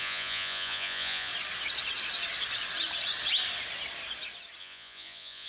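Many birds chirping and calling at once, a busy chorus of short high chirps that fades out about four and a half seconds in.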